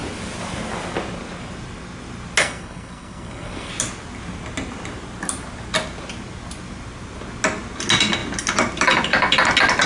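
Small metal clicks of pliers and a wrist pin retaining clip being worked into the piston of a 66/80cc bicycle engine: single sharp clicks every second or so, then a quick run of clicks over the last couple of seconds.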